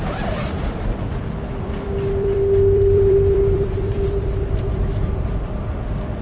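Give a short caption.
A guitar case being opened and an electric guitar lifted out.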